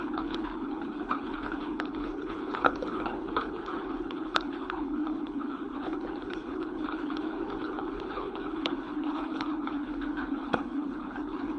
Meyrueis, France - Wind in a fence
Here in this desertic land, there's an enclosure, where farmers put dead bodies as sheeps or cows. As this, vultures can eat. I began to record the fence with contact microphones, but a strong snow began to fall, with an atrocious cold wind. The sound ? It just makes something weird I didn't want to erase, as it was so strange to be with dead bodies in a so desertic and hostile place...